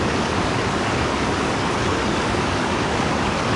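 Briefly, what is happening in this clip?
Rushing white water of a mountain stream pouring over rocks in rapids: a steady, even rush.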